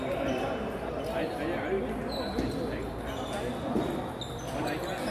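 Celluloid-style plastic table tennis balls clicking off paddles and tables in irregular rallies, with short high pings, under a steady murmur of voices echoing in a large hall.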